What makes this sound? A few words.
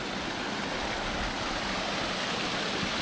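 stream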